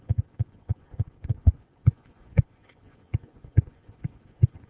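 Stylus tip tapping and knocking on a writing screen while words are handwritten: a string of short, irregular clicks, the sharpest about two and a half seconds in.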